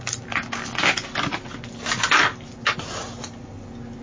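Clear plastic blister packaging crackling and crinkling in the hands as it is pried open to free batteries, in a string of irregular crackles over a faint steady hum.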